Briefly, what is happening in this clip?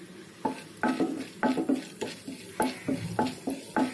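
Wooden spatula stirring urad dal in hot oil in a nonstick pan for tempering.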